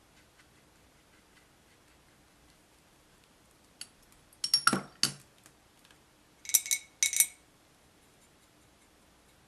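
Metal ferrule of a paintbrush clinking against a small glass water jar as the brush is rinsed: two short clusters of sharp clinks about two seconds apart, the second brighter with a brief ring.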